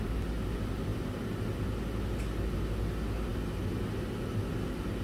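Steady low rumble of a resort tram, heard from on board, with no distinct events.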